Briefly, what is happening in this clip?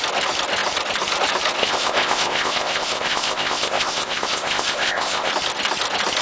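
Automatic through-hole component insertion machine for PCB assembly running, a fast, steady mechanical clatter of rapid clicks.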